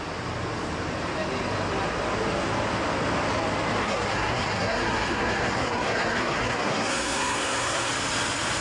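Mercedes-Benz coach's diesel engine running as the bus rolls slowly past at close range, getting louder as it draws level.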